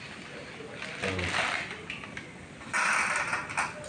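A bundle of dry spaghetti going into a pot of water: a sudden sharp clatter about three seconds in, fading away over most of a second.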